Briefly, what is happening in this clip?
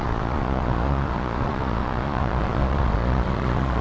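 Busy city-street traffic heard while riding a bicycle: motor vehicles running and passing in a continuous steady mix.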